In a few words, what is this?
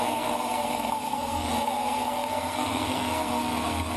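quadcopter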